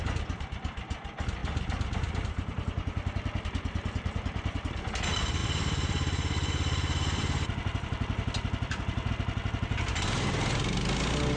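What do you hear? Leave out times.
Small gas engine of a Woodland Mills HM130 portable sawmill starting.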